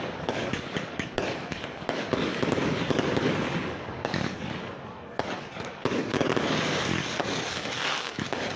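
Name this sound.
fireworks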